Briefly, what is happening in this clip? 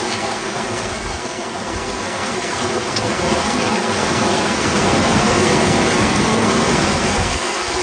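Steady rush of sea water and wind as a sailing yacht moves under sail, a continuous hiss without breaks.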